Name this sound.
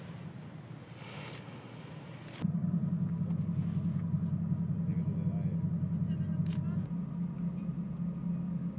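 engine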